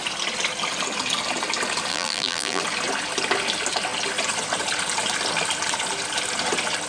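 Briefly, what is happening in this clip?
A stream of water pouring into a turtle pond, splashing steadily.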